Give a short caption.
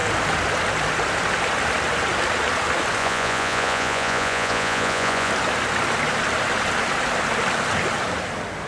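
Water rushing steadily over a small weir.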